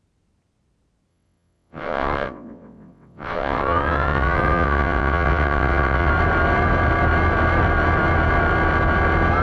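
Electric motors and propellers of a multirotor drone: a short burst about two seconds in, then spinning up from about three and a half seconds to a steady whine of several close pitches, rising slightly near the end.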